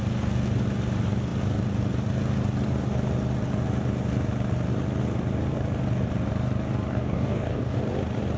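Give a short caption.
Can-Am Outlander XMR ATV's V-twin engine running steadily.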